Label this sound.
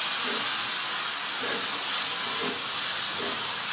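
steam locomotive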